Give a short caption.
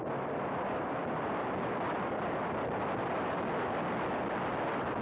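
Heavy wind rush over a hood-mounted camera on a race car at speed, with the car's engine running underneath.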